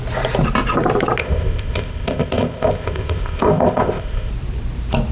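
Small metal clicks and ticks as socket head screws and washers are driven into an aluminium servo mounting plate with a hex key, with light handling of the parts. The ticks come irregularly, a few in quick clusters.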